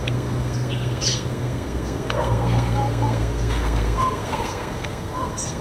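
Birds chirping, with short high chirps and brief whistled notes, over a steady low hum.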